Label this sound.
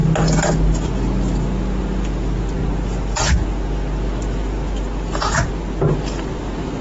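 slime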